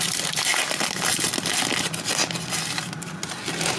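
Foil wrapper of a trading-card pack being torn open and crinkled by hand, a dense crackling that thins out about three seconds in.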